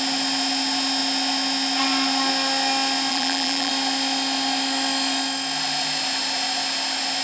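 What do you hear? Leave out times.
A homemade CNC mill's air-cooled 2.2 kW spindle whines at high speed as a 4 mm end mill cuts a small square pocket into a metal plate, working a little at a time.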